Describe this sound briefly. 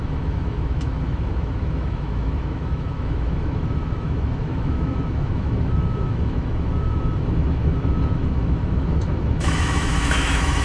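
Steady low diesel engine rumble heard inside a stationary heavy truck's cab.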